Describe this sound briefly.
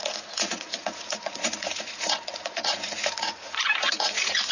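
A cardboard toy box being cut open with scissors and its cardboard insert and plastic toy handled: a steady run of small clicks, snips, rustles and rattles.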